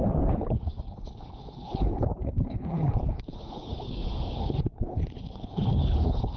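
Turbulent whitewater rushing and churning against a surf camera as it is dunked underwater and comes back up in the foam. The sound is a muffled, mostly low rush, with two sudden brief dropouts, one about four and a half seconds in and one near the end.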